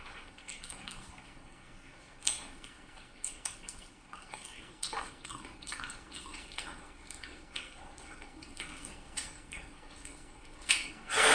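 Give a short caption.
Close mouth sounds of eating rambutan: wet chewing, smacking and sucking with many irregular small clicks.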